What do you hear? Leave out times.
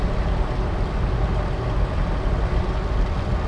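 Suzuki Carry Futura 1.0-litre pickup driving on, its engine and road noise a steady low drone.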